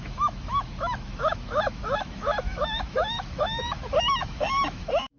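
A puppy yipping in a quick run of short, high squeaky calls, about three a second, each rising and falling in pitch. The calls stop abruptly near the end.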